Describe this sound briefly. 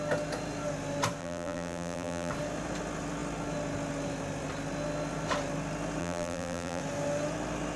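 JCB 3DX backhoe loader's diesel engine running steadily under the working hydraulics as the backhoe bucket digs out a tree stump.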